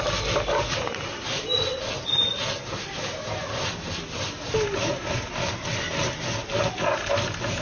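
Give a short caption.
Stone roller (nora) knocking and grinding on a stone slab (shil), crushing mustard seed, chilli and cumin for a spice paste.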